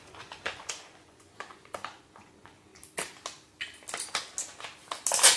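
Plastic treat pouch crinkling and rustling as hands work at tearing it open, with scattered light clicks at first and denser crinkling in the last two seconds.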